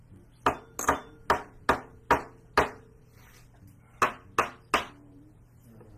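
Nine sharp smacks in two runs: six in a steady rhythm about twice a second, then after a pause of about a second and a half, three more a little faster.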